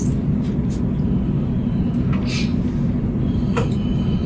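Soup being ladled from a stainless steel stockpot into a bowl: a few faint clinks and a short splash from the ladle, over a steady low hum.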